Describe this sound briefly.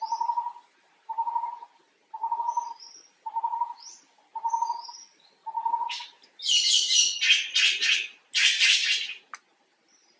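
Birds calling outdoors.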